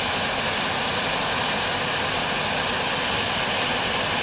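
Steady rushing of river water pouring over a weir, even throughout with no separate events.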